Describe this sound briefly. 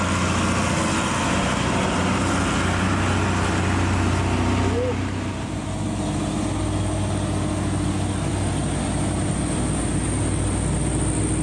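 Loaded Mitsubishi Fuso diesel truck engine labouring up a steep grade, its pitch rising and falling as it pulls through the gears.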